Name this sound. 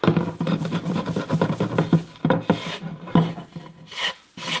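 salt scraping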